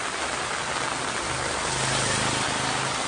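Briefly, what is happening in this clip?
Heavy rain falling steadily on a paved street and shop awnings, a dense even hiss.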